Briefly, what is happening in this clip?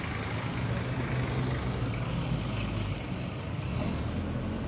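Street noise with a vehicle engine running steadily: a low, even hum under a constant haze of traffic sound.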